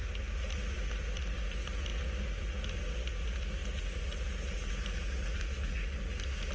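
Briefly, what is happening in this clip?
Wind rushing and buffeting over the microphone of a bike-mounted action camera at about 40 km/h, with road-bike tyres running on asphalt underneath. Scattered light ticks run through it.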